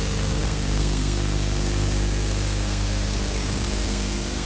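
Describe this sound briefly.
Steady hiss with a low electrical hum underneath, from an old analog video transfer, with no other sound.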